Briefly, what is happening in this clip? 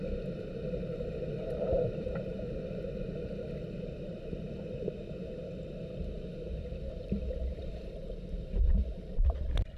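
Muffled underwater sound of a swimming pool picked up by a GoPro in its waterproof housing: a steady low rumble and churning of water stirred by swimmers.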